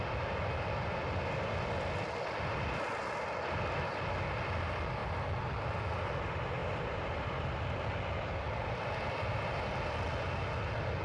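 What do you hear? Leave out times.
Aerojet Rocketdyne RS-25 liquid-hydrogen/liquid-oxygen rocket engine firing at full thrust on a test stand: a loud, steady roar.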